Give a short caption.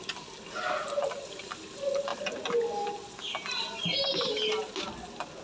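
Wooden spoon stirring onions and spices frying in ghee in a clay handi, with a low sizzle and scattered knocks of the spoon against the pot.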